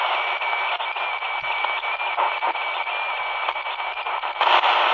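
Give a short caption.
An XHDATA D-219 portable radio's small speaker giving out hissing static as it is tuned across the FM band, with a thin whistle running through it. Louder stretches come and go as signals briefly come through.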